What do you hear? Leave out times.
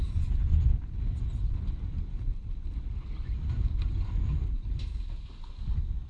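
Wind buffeting a body-worn microphone as a low, irregular rumble.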